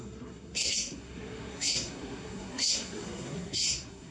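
A bird calling: short harsh chirps repeated about once a second, four times, over a low steady background.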